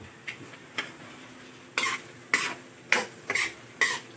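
A metal ladle scraping and knocking against a metal wok as French fries are stirred in hot oil, about seven short strokes at an uneven pace, over a steady sizzle of frying.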